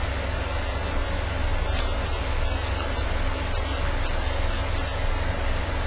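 Steady hiss of microphone and recording noise with a low electrical hum underneath, and no speech.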